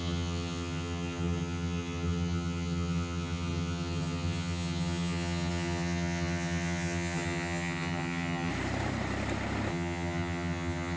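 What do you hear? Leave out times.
Farm tractor's diesel engine running steadily while it works on cage wheels through a flooded rice paddy, puddling the mud with a rear tiller.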